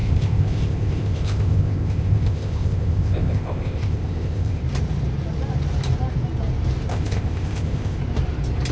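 Neoplan Tourliner coach's diesel engine running at low speed, a steady low rumble heard inside the cabin from the front seat as the coach creeps forward, with scattered short clicks and rattles.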